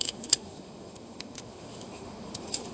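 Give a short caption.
Beach pebbles clicking and scraping against each other as a hand digs among them for clams, in irregular clusters of sharp clicks.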